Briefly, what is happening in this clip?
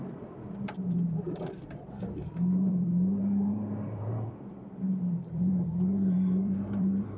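Jeep engine running as it drives along a rough dirt track.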